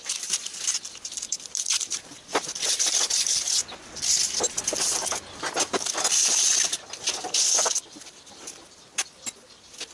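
Thin metal plates handled and pressed onto the jaws of a small bench vise by hand: many light clicks and scraping rubs, busiest from about three and a half to seven and a half seconds in, then a few scattered clicks.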